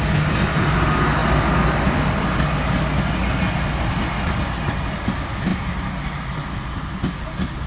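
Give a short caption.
Pakistan Railways passenger coaches rolling along the track, a steady rumble of wheels on rail with light clacking over the rail joints.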